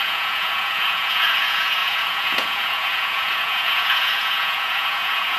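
DCC sound decoder in an OO gauge model British diesel locomotive playing a diesel engine running steadily through a small round speaker, thin with little bass. A brief click sounds about two and a half seconds in.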